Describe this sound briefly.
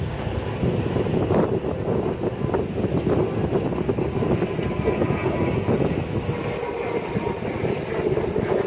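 Sumitomo SH210 hydraulic excavator's diesel engine working under load while it loads soil into a dump truck, with scattered knocks and clunks from the bucket and dirt.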